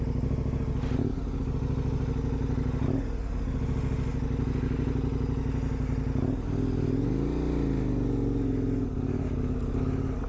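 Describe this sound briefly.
KTM 1090 Adventure R's V-twin engine running under way.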